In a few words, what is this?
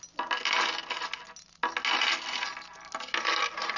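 sound effects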